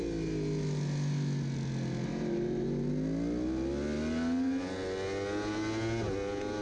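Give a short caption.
A Yamaha sportbike's inline-four engine, heard from on board at racing speed: the revs climb and fall again and again as the bike accelerates, brakes and shifts through corners, with sudden jumps up in pitch on the downshifts. Wind rush sits under the engine.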